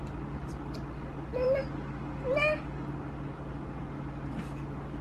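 Two short, rising, meow-like cries about a second apart, over a steady low hum.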